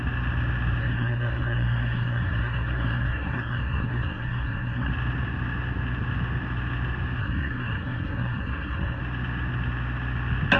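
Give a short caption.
2006 CAT 303CR mini excavator's diesel engine running steadily as its boom and stick move.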